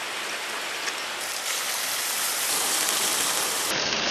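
Steady hiss of butter sizzling on live charcoal embers in small steel cups, smoking the fish masala. It grows a little louder about two seconds in.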